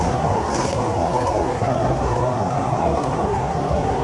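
Steady low outdoor background rumble, with a few faint high ticks or chirps about a second in.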